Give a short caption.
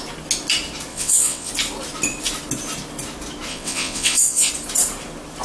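Metal forks clinking and scraping against plates and a salad bowl as people eat, an irregular run of short sharp clicks.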